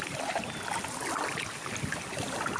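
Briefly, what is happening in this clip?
Choppy lake water splashing and slapping against a canoe's hull as it is paddled along, full of small irregular splashes.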